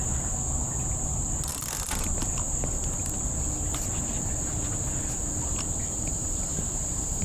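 Summer insects droning at a steady high pitch, with faint scattered clicks from a conventional fishing reel being cranked against a hooked catfish, and a short rush of noise about one and a half seconds in.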